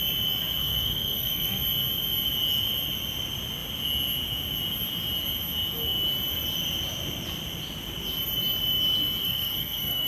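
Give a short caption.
Insects chirring: a steady, high-pitched drone that holds without a break.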